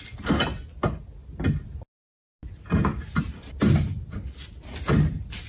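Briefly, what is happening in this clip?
Separate metallic knocks and scrapes of steel front-suspension parts being handled: the lower ball joint worked into the wishbone and the hub carrier with its brake caliper moved by hand.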